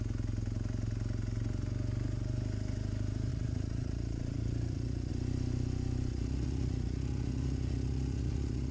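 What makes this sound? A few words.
motorcycle engine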